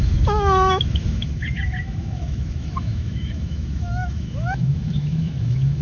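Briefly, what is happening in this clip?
Baby macaques calling.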